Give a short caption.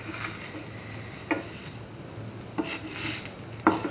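Wheat flatbread dough cooking in a hot pan, with irregular crackling and hissing.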